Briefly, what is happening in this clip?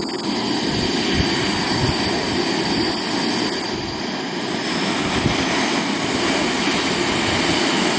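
Wren 54 model jet turbine on an RC Space Shuttle whining steadily.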